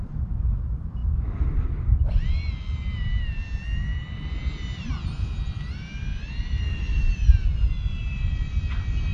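Electric ducted fan of an RC A-10 jet whining, starting about two seconds in, its pitch stepping up and down with the throttle. Low wind rumble on the microphone underneath.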